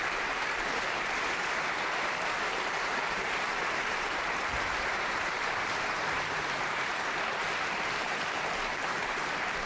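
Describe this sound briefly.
Audience applauding steadily, the claps merged into one even wash.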